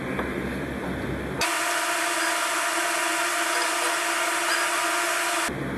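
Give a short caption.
Steady low background hum.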